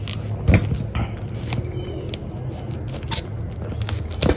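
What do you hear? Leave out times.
A tape-wrapped cardboard mailing tube being handled and cut open with a small blade: scattered sharp clicks and short scraping rustles, over a low steady hum.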